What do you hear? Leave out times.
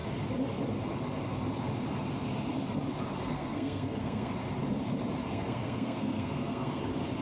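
Steady running noise of a moving passenger train heard from inside a carriage: wheels on the rails and the car in motion.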